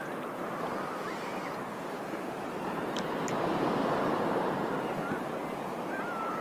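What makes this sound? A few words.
water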